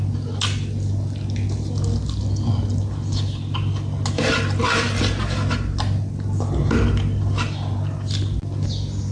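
Fingers picking and scraping food off a wooden plate: scattered small clicks and taps, a cluster of them about halfway through and one sharper knock a little later, over a steady low hum.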